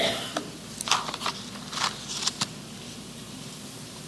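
Several short, faint rustles of thin Bible pages being turned by hand.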